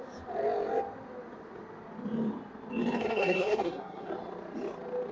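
Fairground crowd noise with scattered voices, a loud call right at the start.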